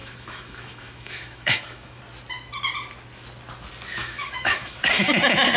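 Pembroke Welsh corgis playing: a sharp knock about a second in, a short whine a second later, then a loud burst of barking near the end.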